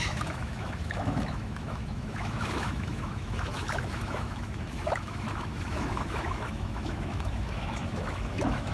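Small waves lapping and splashing against a concrete boat ramp and dock, with irregular little splashes, over a steady low rumble of wind on the microphone.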